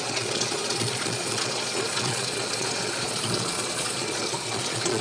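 Bathtub tap running, water pouring steadily into a tub of foamy bath water. In the last half-second a voice starts, rising in pitch.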